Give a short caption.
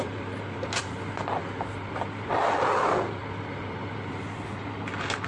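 Small plastic miniature toys being handled and set down on a tabletop: scattered light clicks and taps.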